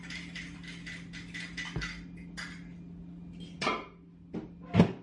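Crockery and cutlery being handled on a kitchen counter: a quick run of light clinks and scrapes, a dull thump about two seconds in, then two sharper knocks near the end. A steady low hum runs underneath.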